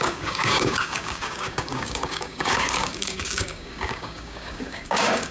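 A cardboard trading-card hanger box being opened and its plastic-wrapped stack of cards pulled out and handled, crinkling in short irregular bursts, with a louder burst near the end.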